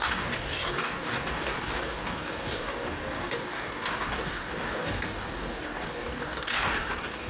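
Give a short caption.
Chamberlain RJO20 jackshaft garage door opener running a sectional garage door along its steel tracks: a steady mechanical running sound with scattered clicks and rattles from the moving door.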